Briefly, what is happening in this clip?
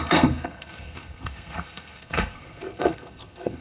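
Handling noise from a loaded Stratocaster pickguard and its wiring on a wooden bench.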